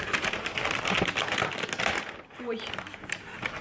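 Brown paper takeaway bag rustling and crinkling as it is handled and opened, a dense crackle for about two seconds that then dies down.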